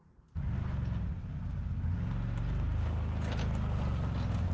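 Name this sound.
ATV engine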